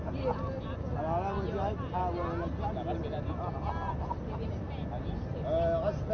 Square du Vert-Galant, Paris, France - Tourists and sun
Spanish tourist are drinking beers and enjoy the sun. A tramp is dredging german girls.